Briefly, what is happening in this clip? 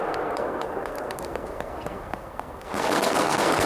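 Ten Helios Reno consumer firework batteries, each lit at both fuses, firing together: a dense, unbroken run of launches and crackling bursts.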